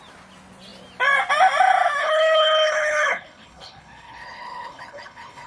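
A gamebird's loud, drawn-out call, about two seconds long. It starts a little over half a second in, holds one pitch and drops at the end. A fainter, thin whistled call follows.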